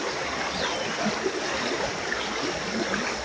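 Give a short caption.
Shallow creek running over rocks: a faint, even rush of water.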